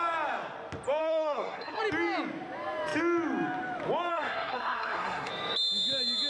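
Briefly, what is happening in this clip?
Voices rising and falling in a crowded hall.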